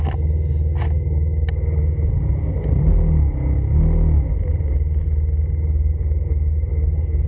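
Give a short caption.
Motorcycle on the move, heard from its own camera.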